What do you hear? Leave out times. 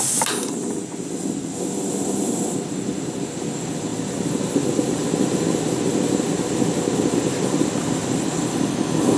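Small laboratory gas burner being lit: gas hissing as the valve opens.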